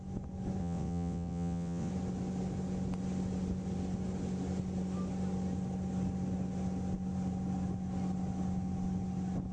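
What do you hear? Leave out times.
Motorboat engine opened up to pull a water skier out of the water.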